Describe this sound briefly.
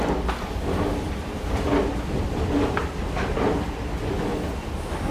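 Busy public-space ambience while walking.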